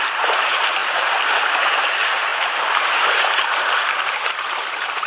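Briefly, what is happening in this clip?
Seawater washing and trickling between shoreline rocks and boulders, a steady rushing hiss.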